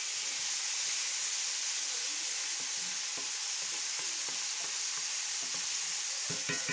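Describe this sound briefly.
Pork and sliced mushrooms sizzling steadily in a hot cast-iron skillet as they are stirred and scraped with a wooden spatula.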